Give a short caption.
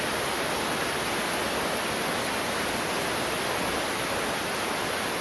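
Heavy rain falling steadily, an even unbroken hiss with no thunder.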